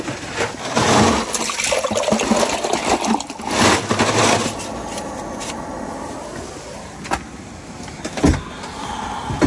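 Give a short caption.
Camp gear being handled.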